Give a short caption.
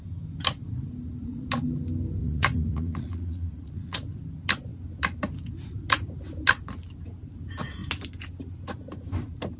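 Thick blue slime being poked, pressed and squeezed by hand, giving off irregular sharp clicks and pops, sometimes in quick runs, over a low steady hum.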